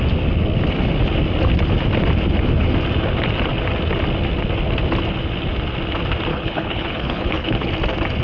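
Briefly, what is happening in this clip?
Mountain bike rolling downhill on a dry, rocky dirt singletrack: a steady rumble of tyres on gravel and the bike rattling, with wind buffeting the camera microphone. A few sharp knocks from rocks and jolts stand out.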